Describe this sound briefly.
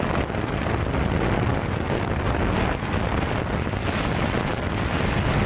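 Quadcopter's electric motors and propellers running steadily in flight, heard from the GoPro mounted on the drone itself as a loud, even rushing drone mixed with wind buffeting the microphone.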